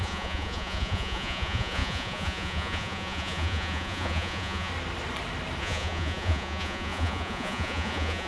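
A steady low mechanical drone under a continuous wash of background noise, dipping briefly twice in the second half.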